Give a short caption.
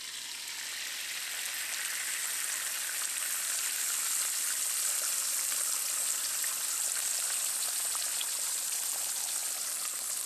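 An egg frying in hot butter in a 12-inch Stargazer cast iron skillet.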